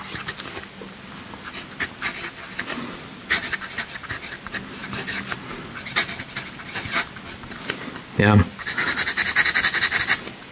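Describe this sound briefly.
Lamy Studio fountain pen with a medium steel nib writing on dot-grid paper: faint, scattered pen strokes, the nib scratching a little as it moves.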